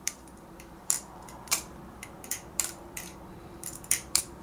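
Titanium Superfly balisong (butterfly knife) being flipped: irregular sharp metallic clicks, about a dozen, as the swinging handles strike the blade's tang and pins.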